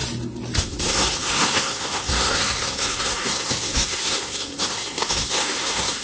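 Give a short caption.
Aluminum foil crinkling and crackling as it is crumpled and pressed into a bowl.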